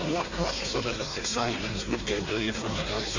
Sydney Olympic Park NSW, Australien - ArmoryRadio
Receiving a mix of radio stations in an old unused electricity cable and light switch by using an induction coil. Newington Armory outside the small building near building 20, a former storage for gun powder and other explosive stuff from the army.
Silverwater NSW, Australia, 26 October 2015, 11:00